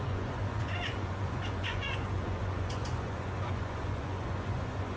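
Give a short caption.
Cat giving small, high-pitched meows.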